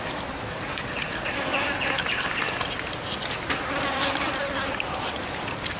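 Forest insects buzzing, with short high chirps repeating every second or so. Soft scattered clicks of hands working a raw skinned frog on a wooden cutting board.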